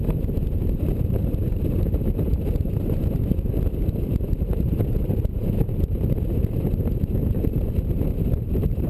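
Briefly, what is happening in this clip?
Honda Gold Wing motorcycle riding at a steady cruising speed: a steady low rush of wind on the bike-mounted camera's microphone, with engine and road noise underneath and no sudden events.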